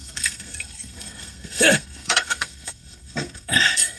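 A handful of irregular, sharp metal clinks and knocks from a long steel socket extension being worked up against a connecting rod and tapped with a hammer. This is how the piston and rod assembly of a Ford 3.0 Vulcan V6 is driven up out of its bore. One knock near the end rings briefly.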